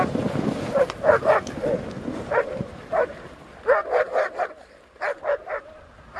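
Sled dogs barking and yipping, many short calls that come thick and overlapping at first, then in scattered clusters that thin out toward the end.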